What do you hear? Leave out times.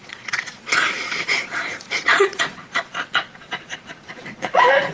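A person laughing.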